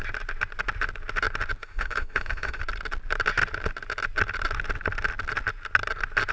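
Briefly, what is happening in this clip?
Mountain bike ridden over a rough, stony moorland track, heard from a helmet-mounted camera: wind rumbling on the microphone over a constant clatter and rattle of the bike on the ground.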